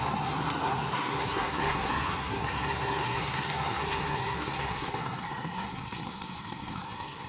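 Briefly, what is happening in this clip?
Zubr 15 hp mini tractor engine running steadily under load, driving a rear-mounted rotary tiller through the soil.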